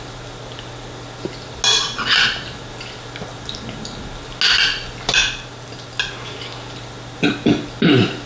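Metal spoon clinking and scraping against a ceramic bowl while scooping up chilli and rice, in three clusters of short sharp clinks about every two to three seconds.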